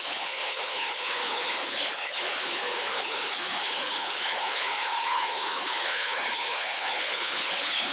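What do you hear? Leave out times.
Several nitro RC buggies' small two-stroke glow engines whining at high revs, overlapping, their pitches wavering up and down as they throttle on and off around the track.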